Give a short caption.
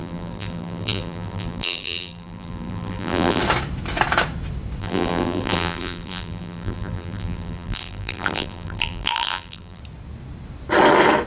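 A ceramic teapot, a glass jar and its metal screw lid handled on a tiled counter, with a spoon.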